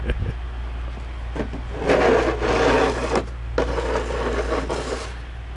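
Crunching, scraping noise of packed snow being trampled close to the microphone, in two stretches of about a second and a half each, after a few light knocks at the start.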